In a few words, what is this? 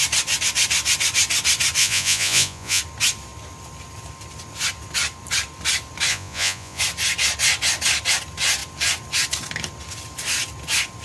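sanding block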